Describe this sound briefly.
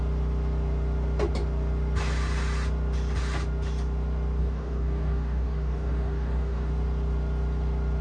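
Steady low machine hum, broken by short hissing bursts of compressed air.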